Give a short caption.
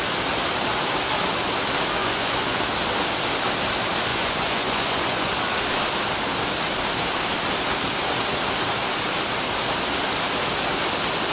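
Waterfall rushing in a steady, full roar of falling water.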